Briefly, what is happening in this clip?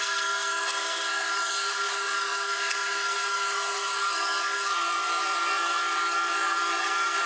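Macma thickness planer running and planing a glued-up hardwood board.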